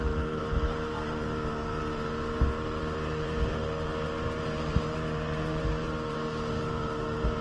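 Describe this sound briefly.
Motorboat engine running steadily at cruising speed, with water rushing along the hull and scattered brief knocks.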